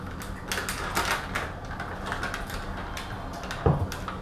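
Scattered light clicks and taps, then a single soft thud about four seconds in as a foam cup is set down on a wooden table.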